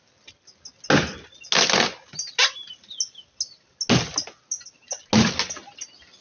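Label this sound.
brush rustling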